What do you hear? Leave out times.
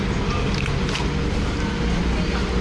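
Steady low rumble of a motor vehicle.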